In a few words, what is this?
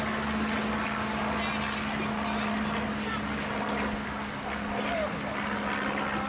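horse hooves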